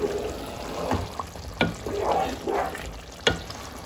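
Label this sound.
stirring pot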